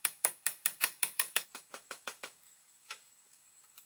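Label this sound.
clicks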